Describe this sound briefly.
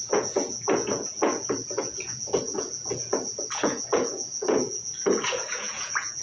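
Wooden spoon stirring liquid in a plastic bucket.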